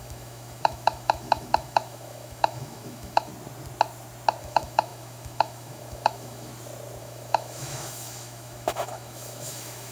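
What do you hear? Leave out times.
Garmin nüvicam LMT-D's touchscreen key beeps.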